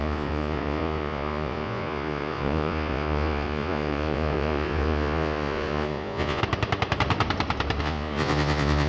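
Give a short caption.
Steady rotor and engine noise of AH-64 Apache attack helicopters.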